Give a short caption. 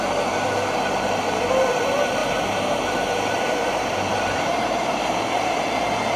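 Handheld gas torch burning steadily with a loud, even rushing noise as its flame plays on a golf ball, with faint wavering whistle-like tones running through it.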